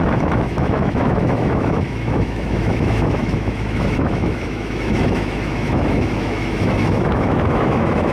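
Diesel railcar running along the line, heard from inside the passenger car: a steady engine drone under the noise of wheels on rails, with wind noise.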